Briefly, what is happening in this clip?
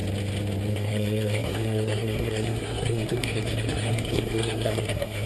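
Subaru rally car's flat-four engine running at a steady, fairly constant speed, heard from inside the cabin, over the rushing rumble of tyres on a gravel road.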